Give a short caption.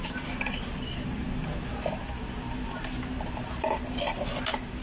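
Small plastic clicks and rattles of refrigerator inverter-board wiring connectors being handled and plugged in.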